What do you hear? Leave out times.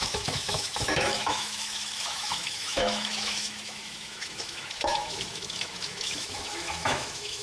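Kitchen sink work: tap water running into a sink, with frequent clinks and knocks of dishes and utensils.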